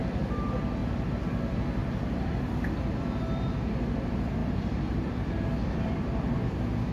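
Steady low mechanical rumble of urban background noise, with a few faint tones above it and a single click about two and a half seconds in.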